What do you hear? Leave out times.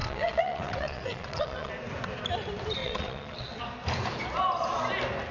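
Basketball game on a wooden gym floor: the ball bouncing and players' feet hitting the court, with indistinct voices calling out throughout.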